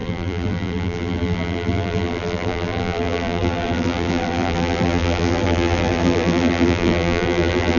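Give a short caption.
JR 205-series electric commuter trains moving through the station, a steady loud rumble with wheels clattering over the rail joints. Early on, the motors of the train pulling out give a whine that climbs in pitch as it gathers speed.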